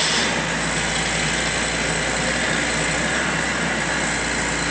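A chainsaw dies away about half a second in, leaving the excavator's engine running steadily.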